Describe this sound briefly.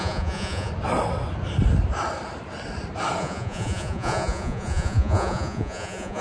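A man breathing hard from exercise.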